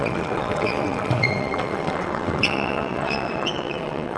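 Table tennis balls striking tables and rackets: a string of irregular sharp clicks, many with a short, high ring.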